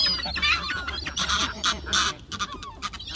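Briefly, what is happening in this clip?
A flock of gulls calling, many harsh overlapping calls at once.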